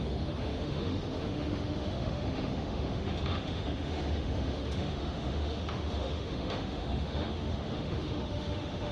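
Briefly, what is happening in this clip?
Escalator running under the rider: a steady mechanical rumble with a few light clicks scattered through it.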